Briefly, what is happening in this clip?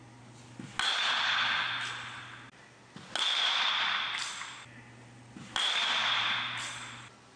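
Metal baseball bat hitting pitched baseballs during batting practice.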